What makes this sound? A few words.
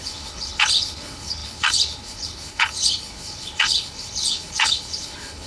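ticking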